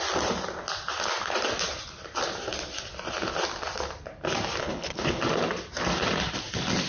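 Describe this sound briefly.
Baking paper crinkling and rustling as it is lifted and pulled to roll up a sheet of filled brioche dough.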